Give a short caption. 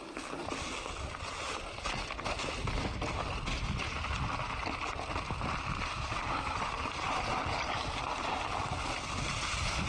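Enduro mountain bike riding downhill on a singletrack: tyres rolling over dry leaves and stones, with many small clicks and rattles from the bike, over a steady low rumble.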